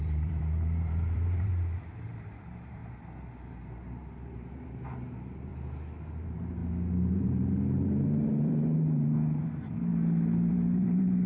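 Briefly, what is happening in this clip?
Scania truck with an aftermarket exhaust diffuser pulling away and accelerating. Its engine note climbs and drops back several times as it goes up through the gears, loudest as it passes.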